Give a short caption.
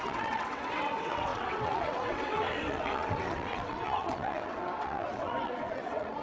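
Gymnasium crowd talking and calling out, with a basketball bouncing on the hardwood court.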